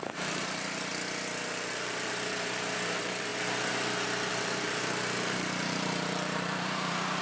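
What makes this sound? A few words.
small engine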